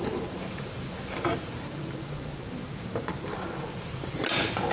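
A steel spoon knocking and scraping against a nonstick pot while boiled chicken pieces are lifted out of the broth: a few faint knocks, then one sharp, louder knock near the end followed by small ticks.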